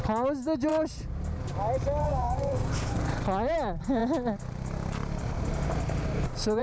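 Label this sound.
motorcycle engine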